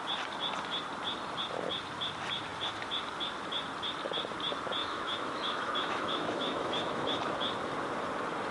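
A bird calling a rapid run of short, high, evenly spaced notes, about three a second, that stops shortly before the end, over a steady hiss. A sharp click comes right at the start.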